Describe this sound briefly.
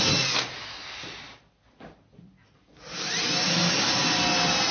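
Corded jigsaw cutting through 3/4-inch MDF board.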